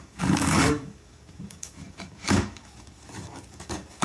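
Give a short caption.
Cardboard box being opened by hand.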